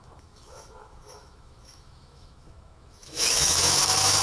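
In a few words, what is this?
power drill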